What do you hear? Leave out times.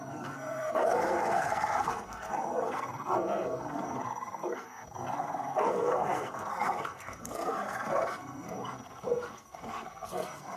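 Dogs play-growling as they tug against each other on a plastic traffic cone. The growling rises and falls almost without a break, with a few sudden louder sounds.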